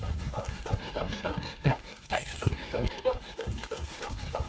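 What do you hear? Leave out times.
Mountain bike rolling down a dirt forest trail: tyre noise on dirt and roots, with frequent clattering knocks from the bike and camera mount over bumps, and the rider breathing hard.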